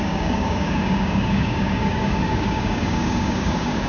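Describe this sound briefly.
ETR 485 Frecciargento electric high-speed train pulling out and running past at close range.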